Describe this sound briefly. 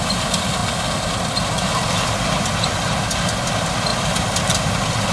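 Rice combine harvester running steadily as it harvests toward the listener: a continuous engine and machinery drone.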